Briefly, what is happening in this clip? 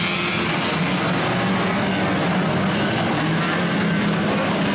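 Several banger racing cars' engines running hard together, their pitch rising and falling as they rev through the pack.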